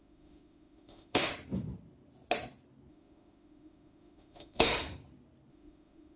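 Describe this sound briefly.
Kitchen knife chopping carrot pieces directly on a stone countertop.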